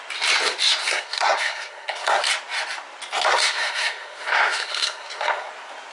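Kitchen knife chopping cabbage leaves on a plastic chopping board: an uneven series of cuts, roughly one a second, that stops shortly before the end.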